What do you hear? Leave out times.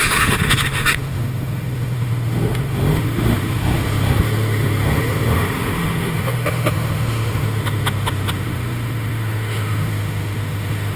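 Snowmobile engine running with a steady low drone.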